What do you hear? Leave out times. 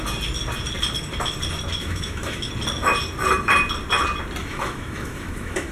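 Miniature schnauzers eating dry kibble from bowls on a tiled floor: steady small crunching and scraping.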